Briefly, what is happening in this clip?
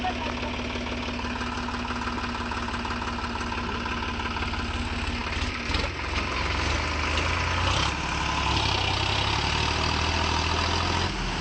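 Diesel tractor engine running with a steady note.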